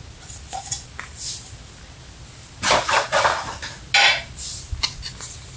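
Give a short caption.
Small plastic storage case being handled and opened.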